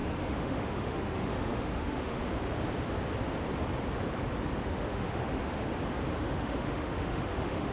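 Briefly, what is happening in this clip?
Bald River Falls, a waterfall of about ninety feet, rushing steadily: an even, unbroken wash of falling water, full in the lows and fading in the highs.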